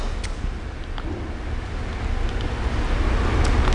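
Steady low background rumble with a few faint clicks from tape and a paper cutout being handled.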